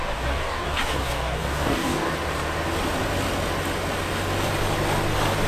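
Nissan Xterra's engine running at low revs as the SUV crawls up bare rock: a steady low hum under a constant hiss.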